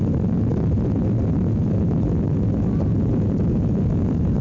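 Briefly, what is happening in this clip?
Cabin noise of an Airbus A320 on its takeoff roll: the jet engines at takeoff thrust, a loud, steady noise heavy in the low end.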